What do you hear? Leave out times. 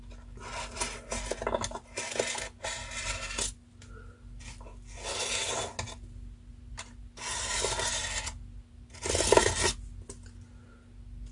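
An outline being drawn on styrofoam: a series of about eight short, scratchy strokes with pauses between them.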